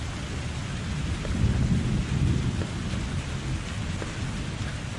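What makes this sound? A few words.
thunderstorm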